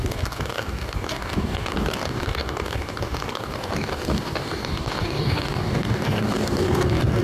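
Stadler Tramlink low-floor electric tram drawing into a station. Its running rumble grows louder toward the end, with a brief high whine about halfway through. Light rain patters throughout in scattered crackling drops.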